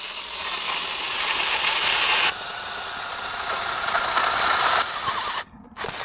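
Power drill boring a twist bit through a galvanised steel hurdle bracket: a steady whine with the bit grinding in the metal, which changes in tone about halfway through and stops shortly before the end.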